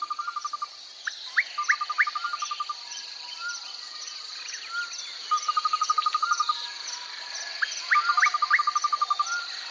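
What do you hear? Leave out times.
Wild bush ambience.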